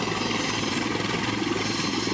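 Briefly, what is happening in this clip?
Helicopter running on the ground, its rotor and turbine engine turning at a steady idle: a constant low hum and rushing beat with a thin high turbine whine above, unchanging throughout.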